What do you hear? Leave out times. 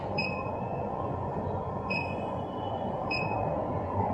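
Keypad beeps of a Balaji BBP billing machine. A quick run of about a dozen short, high beeps comes as keys are pressed in succession.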